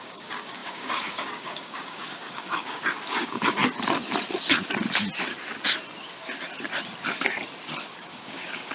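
Two dogs play-fighting: low play growls and panting, with scattered short snaps and scuffles as they wrestle in the grass.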